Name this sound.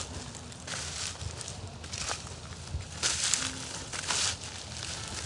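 footsteps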